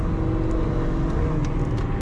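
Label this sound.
car engine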